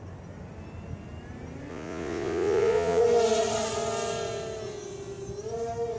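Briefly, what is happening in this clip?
Hovership MHQ 3D-printed folding quadcopter's electric motors and propellers.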